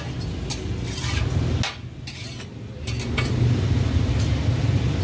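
Metal cleaver chopping and scraping garlic on a steel tawa griddle, with a few sharp knocks in the first two seconds. The sound then cuts off, and a steady low rumble comes up in the second half.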